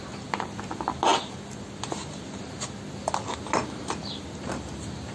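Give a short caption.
Scattered small clicks and taps of parts and tools being handled during brake caliper work, over a low steady hum.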